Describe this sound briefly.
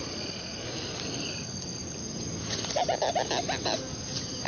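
Steady high-pitched insect chorus of crickets.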